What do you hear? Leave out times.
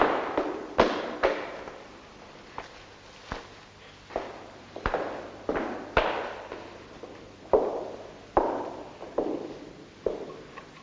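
A series of about fifteen sharp cracks or blows at an uneven pace, some in quick pairs, each ringing out briefly in an echoing room.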